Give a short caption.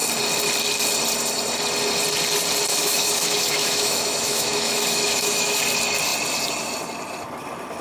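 Lathe cutting a steel rotor shaft, with coolant pouring over the cut.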